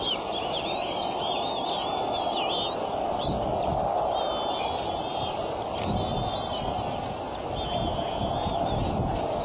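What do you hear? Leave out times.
A chorus of songbirds chirping and singing in the trees around the nest, many short rising and falling notes throughout, over a steady hiss-like background noise. A few low rumbles.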